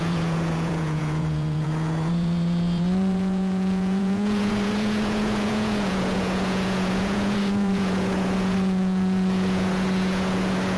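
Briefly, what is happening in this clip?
Motor and propeller of a radio-controlled model aircraft, heard from a camera on board: a loud, steady drone over a constant hiss.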